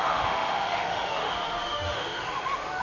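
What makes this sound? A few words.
crowd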